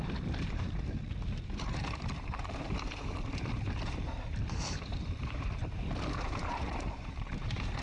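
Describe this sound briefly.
Wind buffeting the microphone of a camera on a mountain bike going down a trail, a steady low rumble, with many small knocks and rattles from the bike over rough ground.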